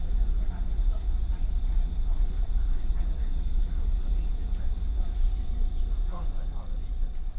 Shulin Dist., New Taipei City, Taiwan - In railcar
from Fuzhou Station to Shulin Station, In railcar
Binaural recordings
Sony PCM D50 + Soundman OKM II